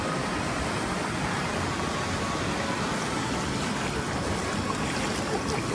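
Muddy floodwater rushing and churning in a steady, noisy wash.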